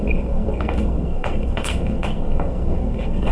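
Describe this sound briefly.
A person drinking from a glass, gulping and swallowing.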